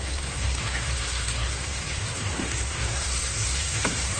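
Shrimp sizzling in a pan of butter sauce: a steady hiss with scattered small pops, over a low rumble.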